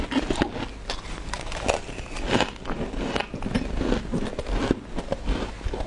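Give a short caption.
Freezer frost crunching: a metal spoon scooping through a tub of loose frost, and mouthfuls of the frost being bitten and chewed, in a dense, uneven run of short crunches.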